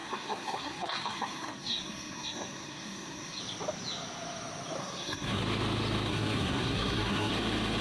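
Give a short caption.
A flock of chickens clucking rapidly, with a few longer, drawn-out sweeping calls among them.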